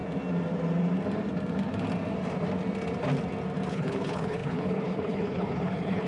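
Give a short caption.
Diesel engine of a compact earthmoving machine running steadily under work, with a few short knocks.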